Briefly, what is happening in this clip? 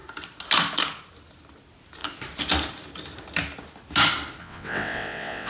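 Sharp metal clacks from a semi-auto PKM's parts being handled and fitted back together during reassembly.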